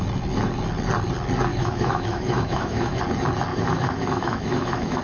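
Hand-cranked rotary egg beater whisking cake batter in a glass bowl: a steady whirring rattle with quick, regular clicks, several a second.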